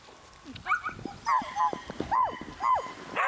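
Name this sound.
dog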